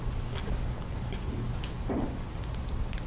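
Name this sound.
room tone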